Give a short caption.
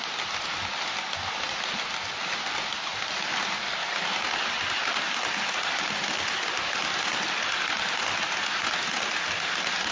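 HO scale model train running on KATO Unitrack, a continuous fine rattle of metal wheels on the rails.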